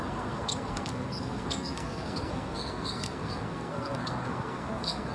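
Steady low outdoor background noise with scattered short, high chirps and a few sharp clicks.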